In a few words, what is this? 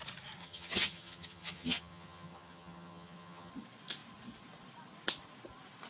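sticks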